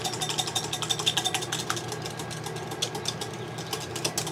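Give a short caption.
Wire whisk beating egg yolks and oil in a glass bowl to make mayonnaise, heard as several bursts of rapid clinking against the glass. A steady low hum sits underneath throughout.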